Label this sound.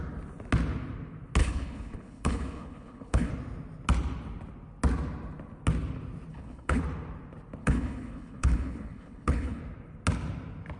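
basketball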